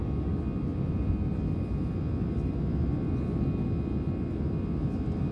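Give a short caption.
Airbus A319 cabin during the climb after takeoff: steady, loud roar of the jet engines at climb power, with a steady whine of several tones over it, heard from a window seat beside the engine.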